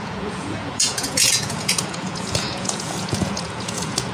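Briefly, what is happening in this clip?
A hand mixing pounded rice flour with a wet, cooked rice-flour paste in a steel vessel for appam batter: irregular soft squishes and small clicks over a low steady hum.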